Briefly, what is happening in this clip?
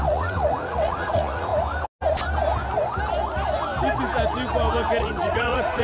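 A large crowd cheering and shouting over a fast, repeating rising-and-falling siren wail, with a held horn-like tone that sounds on and off.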